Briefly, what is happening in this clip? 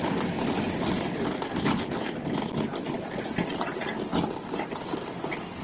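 Empty wire shopping cart rolling over a smooth concrete floor.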